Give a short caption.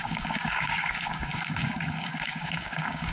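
Underwater sound recorded at a reef: irregular sharp clicks and crackles over a steady hiss and a low rumble of moving water.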